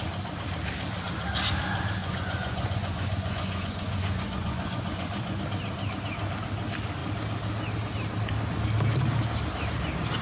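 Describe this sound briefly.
An engine idling steadily, a low even hum.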